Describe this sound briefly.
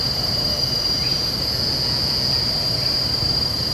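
Insects droning with one steady high-pitched tone, over a low rumble.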